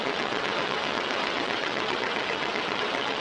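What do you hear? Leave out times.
Belt-driven threshing machine running steadily as rice bundles are fed into its threshing cylinder, making one continuous, even mechanical din.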